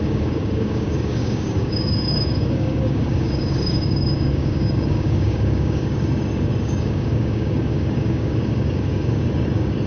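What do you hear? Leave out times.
2012 NABI 40-foot transit bus's Cummins ISL9 diesel engine running steadily, heard from inside the passenger cabin with the HVAC off.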